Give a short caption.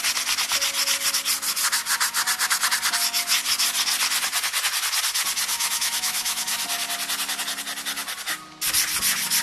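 Abrasive sanding sponge rubbed rapidly back and forth by hand over a painted wooden cabinet door, scuffing off the dried patina along the grain to distress the finish.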